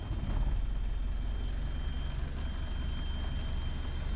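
Steady low rumble of a sailing yacht's engine running under way, with a haze of wind and water noise and a faint steady high whine.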